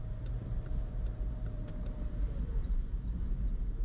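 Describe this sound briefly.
Interior sound of a Skoda Fabia II's 1.6 TDI common-rail four-cylinder diesel driving slowly in city traffic: a steady low engine rumble whose pitch rises and falls as the car accelerates and slows, with tyre noise from the wet road.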